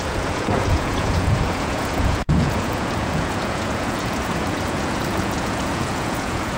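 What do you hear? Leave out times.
Gravity-fed rainwater shower running, water spraying and splattering onto a flagstone floor in a steady hiss.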